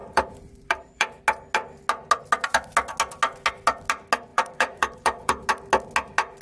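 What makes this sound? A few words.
hammer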